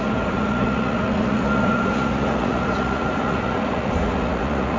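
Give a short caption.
Lodge & Shipley 26" x 144" engine lathe starting up.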